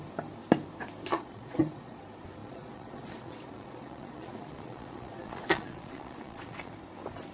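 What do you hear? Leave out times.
Pot of tomato and lemongrass broth heating on the stove under a steady low background, broken by scattered clicks and knocks of chopsticks against the metal pot.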